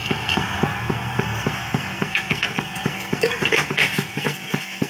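Cumin seeds crackling and popping in hot oil in a kadhai, a fast run of small irregular pops with a few louder ones a little past the middle. This is the tempering stage, where the seeds splutter once the oil is hot enough.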